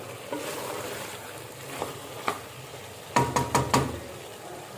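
Chicken keema and potato cubes sizzling in an aluminium pressure cooker pot while a wooden spatula stirs them, scraping and knocking against the pot. A quick run of four knocks comes about three and a half seconds in.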